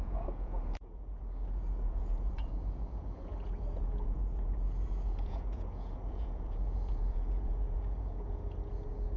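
Steady low rumble of a boat engine on the water, with a faint steady hum joining in now and then. The sound drops out for an instant about half a second in.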